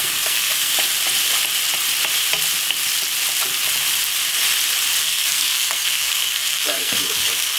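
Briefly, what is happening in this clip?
Sliced vegetables sizzling steadily in a hot wok while a wooden spoon stirs them.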